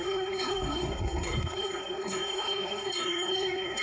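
Italian level-crossing warning bell ringing in regular strokes, a little more than one a second, as the crossing closes. A steady hum sets in at the start, from the motors lowering the two barrier booms.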